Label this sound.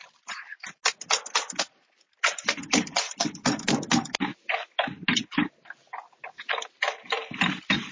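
roofing nailer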